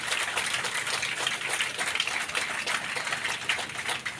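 Applause from a crowd, many hand claps overlapping irregularly, over a steady low hum.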